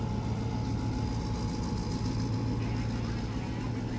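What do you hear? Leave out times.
A diesel-hauled passenger train pulls out of the station. A steady low locomotive engine rumble slowly fades as it leaves, with a faint high whine rising slowly in pitch.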